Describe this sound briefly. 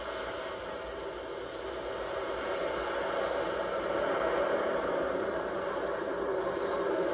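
Steady, wind-like rushing noise from a film soundtrack, heard through a TV's speakers.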